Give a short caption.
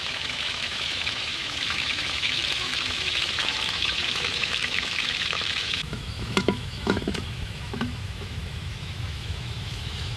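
Whole skinned geckos deep-frying in hot oil in a wok.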